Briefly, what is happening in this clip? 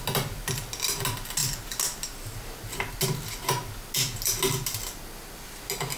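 Irregular light clicks and taps of small, thin printed plastic pieces being picked off a 3D printer's build plate with tweezers.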